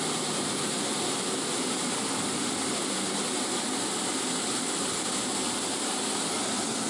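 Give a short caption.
Steady loud hiss of steam from the steam locomotive GWR No 4079 Pendennis Castle, standing at the platform.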